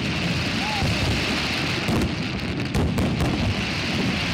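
Fireworks display: aerial shells bursting loudly one after another with crackle in between, with no pause.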